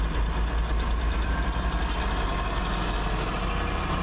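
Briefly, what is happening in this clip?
Vehicle engine running with a steady low rumble, heard from inside the cab.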